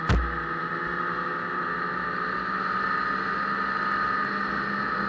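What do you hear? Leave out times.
Ski-Doo snowmobile engine and drive running steadily while riding, with the pitch rising and falling a little with the throttle.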